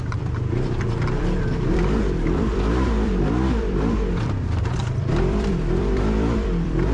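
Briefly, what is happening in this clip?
Off-road vehicle engine revving up and down as it is driven along a rough trail.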